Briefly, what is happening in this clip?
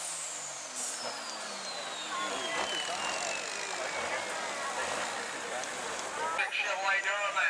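Dodge Ram's Cummins turbo-diesel pulling hard under load, its engine note holding.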